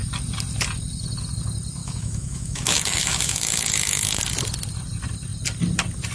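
Handling noise from a long surf-casting fishing rod moved close by: a loud burst of rustling and scraping lasting about a second and a half in the middle. Under it runs a steady low hum with a few faint ticks.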